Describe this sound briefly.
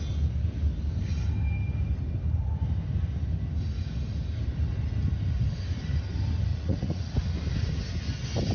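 Double-stack container freight train rolling past with a steady low rumble of wheels on rail.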